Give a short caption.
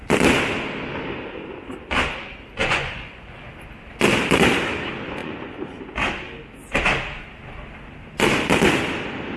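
Fireworks aerial shells bursting in a steady rhythm.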